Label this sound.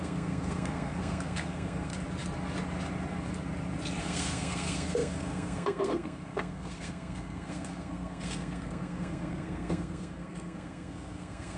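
water pouring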